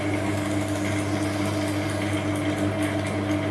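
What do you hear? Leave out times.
Small Chinese metal lathe running with a steady motor hum while a wide parting blade cuts into a large cast-aluminium block.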